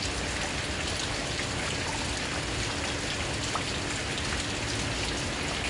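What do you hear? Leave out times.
Steady rain falling outside a window, a continuous hiss of many small drops landing on surfaces.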